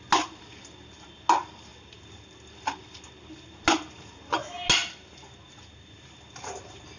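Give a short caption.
Metal spoon clinking and knocking against a ceramic bowl while stirring raw meat in a spice marinade: about ten short, sharp clinks at irregular intervals.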